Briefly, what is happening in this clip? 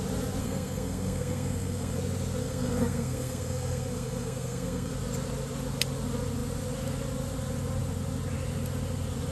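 A large swarm of honey bees buzzing steadily en masse, a low, even drone, as the swarm sits packed in an open hive box.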